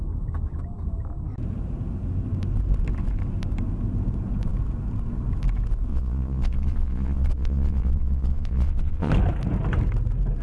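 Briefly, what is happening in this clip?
Car driving with a steady low rumble of engine and road noise, and scattered clicks.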